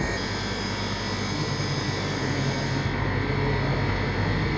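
2-ton water chiller unit running, a steady mechanical hum from its compressor. The compressor is drawing only about 8 amps against the 12–13 it should take, a sign that the system is low on refrigerant from a gas leak.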